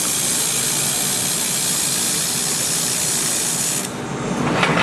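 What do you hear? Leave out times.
Handheld fiber laser welder running along a joint in thick metal plate: a steady, loud hissing crackle of the weld and its spatter.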